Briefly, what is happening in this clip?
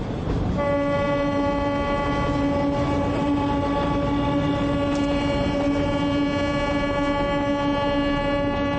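Narrow-gauge passenger train running, heard from inside a coach.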